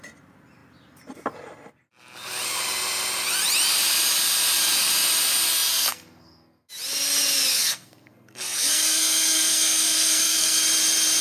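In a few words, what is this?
power drill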